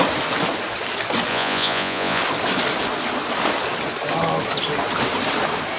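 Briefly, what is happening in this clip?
Steady wash of sea waves and wind, with a few short high chirps now and then.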